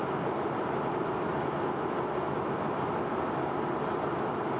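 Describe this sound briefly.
Steady cabin noise inside a Canadair Regional Jet 700 in flight: even airflow and engine noise from its rear-mounted turbofans. A few faint clicks are heard over it.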